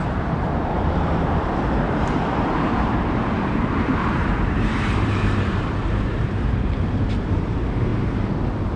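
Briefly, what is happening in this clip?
City street traffic in the rain: car engines running and vehicles passing over a steady hiss of tyres on the wet road.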